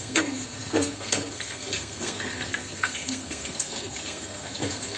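Chicken pakoras deep-frying in hot oil in a small pan, a steady sizzle, with a few light clicks.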